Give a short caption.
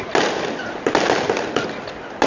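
Fireworks going off: a fast, irregular series of sharp bangs, sometimes several close together, each with an echoing tail.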